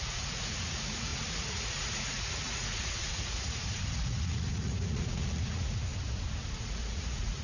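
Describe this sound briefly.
Steady outdoor city ambience by a canal.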